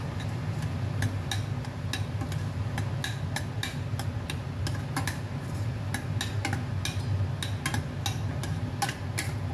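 Metal spoon stirring a thick mixture in a stainless steel pot, clinking and scraping against the pot's side in irregular ticks, several a second at times, over a steady low hum.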